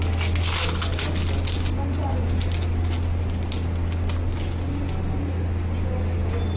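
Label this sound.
plastic wrapper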